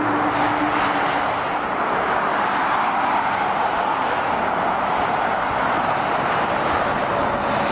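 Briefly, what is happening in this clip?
Steady road traffic noise from cars and lorries driving along a two-lane road, mostly a continuous tyre-and-engine rush.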